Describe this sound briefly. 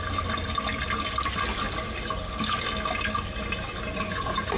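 Fixer solution poured from a glass vessel into a developing tray over a print, splashing and running steadily.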